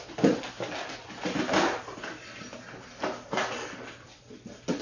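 A Schapendoes dog searching scent tubs, nosing, bumping and tipping over plastic containers: a run of irregular hollow plastic knocks and clatters.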